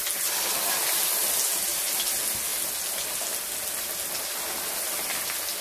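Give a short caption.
Spice- and gram-flour-coated fish pieces deep-frying in hot oil just after going into the pan: a steady crackling sizzle of vigorously bubbling oil.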